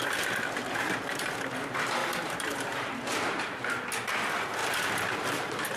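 Stiga Play Off rod-operated table hockey game in play: rapid, irregular clicking and clattering of the control rods being pushed, pulled and twisted, with plastic players and the puck knocking against each other and the boards. The clatter is busiest just after the start and again about four and a half seconds in.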